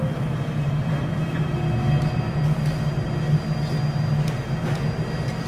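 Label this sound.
steak sizzling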